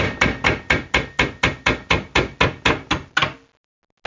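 Small hammer tapping rapidly on the cast-iron body of a portable hibachi grill, about four light metallic strikes a second, stopping about three and a half seconds in; a faint steady hiss follows near the end.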